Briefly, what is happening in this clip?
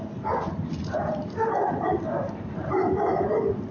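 Several shelter dogs barking and yipping over one another in quick, irregular barks.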